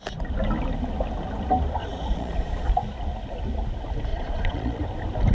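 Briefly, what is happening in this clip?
Underwater scuba-dive audio.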